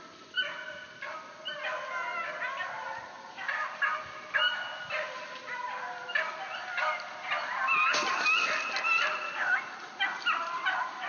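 A pack of hounds baying together, several voices overlapping in repeated calls that build in number and loudness, the sound of dogs running a track.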